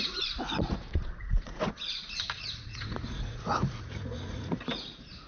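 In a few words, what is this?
birds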